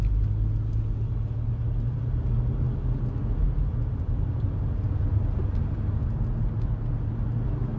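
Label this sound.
car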